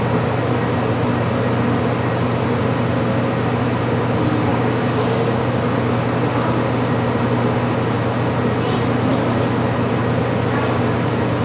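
Steady low mechanical hum, even throughout, with a few faint brief higher sounds over it.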